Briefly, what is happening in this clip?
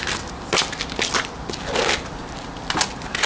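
Rally sounds on an asphalt court: a racket hitting the ball and the ball bouncing, heard as scattered sharp knocks.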